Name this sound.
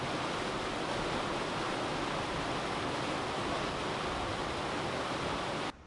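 river water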